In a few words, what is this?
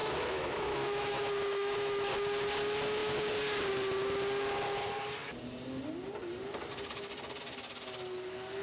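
race car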